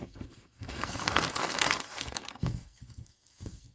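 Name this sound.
paper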